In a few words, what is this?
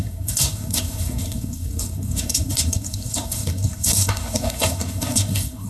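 wood fire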